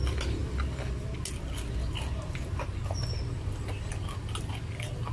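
Close-miked chewing of a mouthful of fried chicken, with many small irregular wet mouth clicks and smacks. A steady low hum runs underneath.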